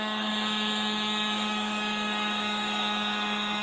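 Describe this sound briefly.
Small handheld hot air gun running steadily, a constant motor whine with a rush of air, blowing heat onto egg-dipped bread in a pan.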